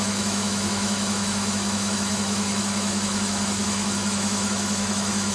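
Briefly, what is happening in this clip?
Steady electrical mains hum, a low even drone over faint hiss.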